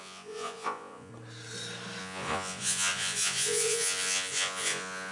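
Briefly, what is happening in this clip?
Quick rubbing strokes of an art tool across a painting surface: a few scattered scratches.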